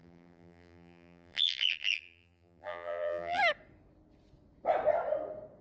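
Rose-ringed parakeet calling: three short, sharp chirps about one and a half seconds in, then a longer call that rises in pitch at its end, and a harsher call near the end.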